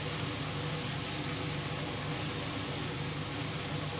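Steady hum of a kitchen range hood fan, with an even hiss over it.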